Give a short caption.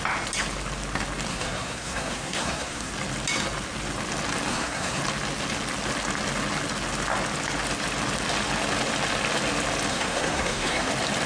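Chapagetti noodles and black-bean sauce sizzling in a frying pan, with chopsticks clicking against the pan now and then as they stir.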